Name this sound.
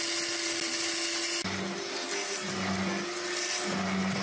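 mortiser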